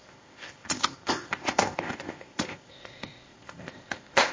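Snap-on lid of a clear plastic storage tub being pried off by hand: a quick run of sharp plastic clicks and cracks as the rim comes free, with a few more clicks near the end.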